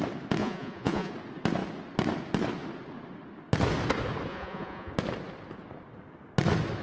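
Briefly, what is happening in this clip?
Aerial firework shells bursting in quick succession.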